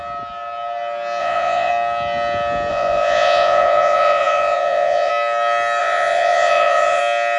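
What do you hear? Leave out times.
Federal Signal Thunderbolt 1000T outdoor warning siren sounding a steady chord-like tone on its monthly test. Its pitch holds while its loudness slowly swells and fades as the rotating horn sweeps toward and away from the listener.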